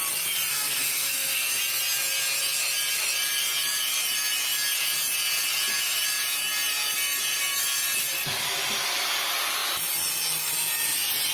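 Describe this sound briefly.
Handheld electric angle grinder running steadily while grinding the steel cutter blades of a soybean thresher to sharpen them.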